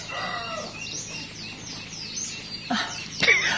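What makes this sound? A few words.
bird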